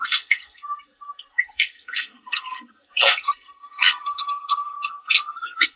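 Irregular light clicks and taps of sealed trading-card packs being shuffled and handled by hand, about a dozen in all.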